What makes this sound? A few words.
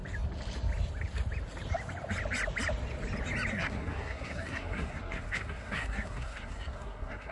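duck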